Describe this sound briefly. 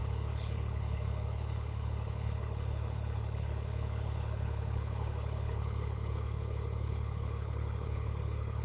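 Ditch Witch 410SX cable plow's engine running steadily at idle.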